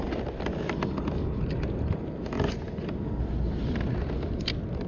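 Wind buffeting the microphone with a rough, steady rumble, broken by scattered small clicks and taps.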